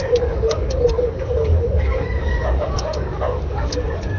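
Scissors snipping a dog's fur in short, sharp, irregular snips, with birds clucking and calling in the background.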